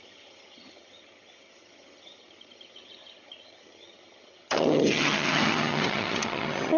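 A single hunting-rifle shot fired at a feral goat, coming after a few seconds of quiet. It is a sudden loud crack followed by a long rolling echo that dies away over about two seconds. A short high chirp sounds just before the end.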